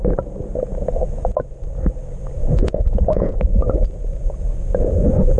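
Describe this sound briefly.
Muffled underwater rumble and gurgling of moving water, heard through an action camera's microphone held under the lake surface, with scattered knocks and clicks.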